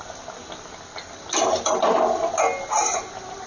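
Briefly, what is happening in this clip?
Perforated steel frying spoon clinking and scraping against a metal kadai as fritters are lifted out of the hot oil.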